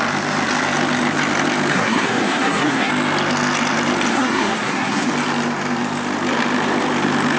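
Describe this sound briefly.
Electric lawnmower motor and spinning blade under a 3D-printed plastic deck, running steadily with a constant hum as the mower is pushed across grass.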